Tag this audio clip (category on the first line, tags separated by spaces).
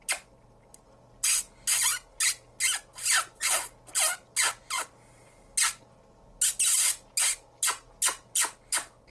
Sound effects > Animals
bat Blue-brand Blue-Snowball human imitation monkey mouse rat squeak